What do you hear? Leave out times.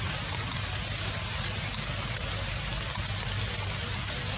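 Steady outdoor ambient hiss of forest background noise, with a few faint scattered ticks.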